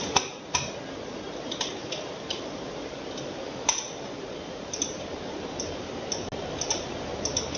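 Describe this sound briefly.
Computer mouse clicking at irregular intervals, the clicks often coming in quick pairs, over a steady background hiss.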